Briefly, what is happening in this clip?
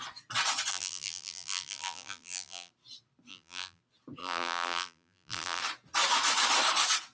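Cloth rag scrubbing oil paint onto a stretched canvas, in several bursts of quick back-and-forth strokes with short pauses between.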